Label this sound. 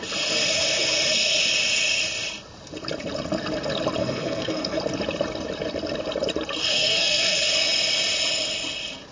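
scuba regulator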